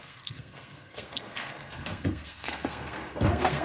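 Dachshund sniffing hard along the floor at the base of a cabinet in short, quick bursts, with scuffling on the tile, as he tracks the scent of a rat. A person's voice comes in near the end.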